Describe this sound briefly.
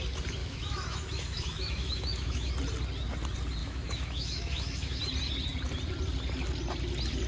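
Shallow pool water trickling and splashing as a dachshund wades through it, with many short high chirps of small birds over it.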